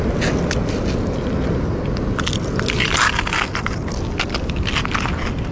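Steady low wind rumble on the microphone, with scattered sharp clicks and a scraping rustle about two and a half seconds in from hands handling a caught fish and lure on the rock.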